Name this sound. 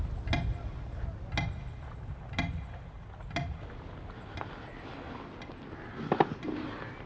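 wall clock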